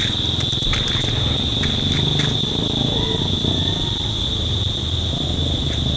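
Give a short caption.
Steady high-pitched insect drone on one unbroken tone.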